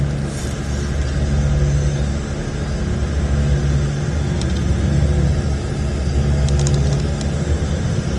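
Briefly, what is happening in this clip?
Low rumble of engine and tyre noise heard inside a moving vehicle at highway speed.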